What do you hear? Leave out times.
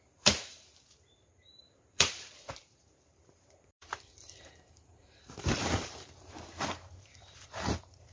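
Machete chopping through sugar cane stalks: a run of sharp, irregular chops and cracks.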